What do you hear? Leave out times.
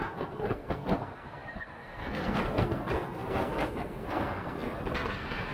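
4x4 driving over a rough off-road track.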